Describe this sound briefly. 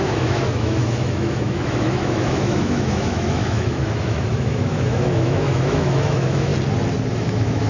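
A pack of dirt-track race cars running laps under power, several engines overlapping in a loud, continuous drone whose pitch rises and falls as the cars go through the turns and down the straights.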